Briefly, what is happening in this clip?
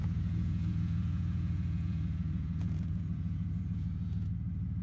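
Chevrolet Silverado pickup's V6 engine idling steadily.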